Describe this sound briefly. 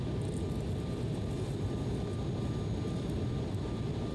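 Steady cabin roar of an Embraer 190 airliner in flight, the noise of its twin GE CF34 turbofans and the airflow past the fuselage.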